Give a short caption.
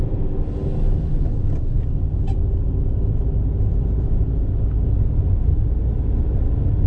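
A Fiat Ducato van's engine and road noise inside the cab while driving, a steady low rumble.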